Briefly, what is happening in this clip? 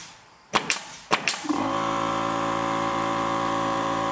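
Nail gun firing nails into wooden ceiling boards.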